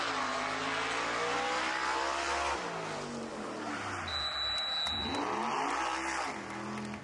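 A motor vehicle engine running loud and close, its pitch falling and rising as it revs and accelerates through the gears.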